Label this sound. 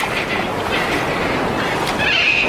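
crow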